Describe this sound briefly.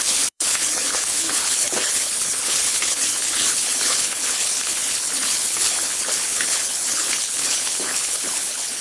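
Peanuts, urad dal, mustard seeds, ginger and green chillies sizzling in hot oil in a kadhai, stirred with a wooden spatula that scrapes and taps against the pan.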